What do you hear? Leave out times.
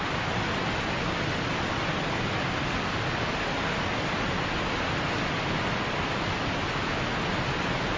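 Steady rush of a waterfall falling into a pool.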